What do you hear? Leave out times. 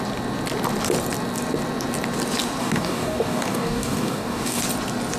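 A knife slicing through a clear jelly rice cake.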